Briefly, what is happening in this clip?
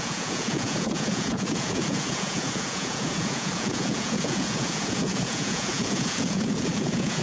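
Strong wind buffeting the microphone in a steady, fluctuating rumble, over the wash of sea surf.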